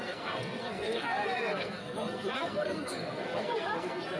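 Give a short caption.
Many people talking at once close by: a steady babble of overlapping conversation voices.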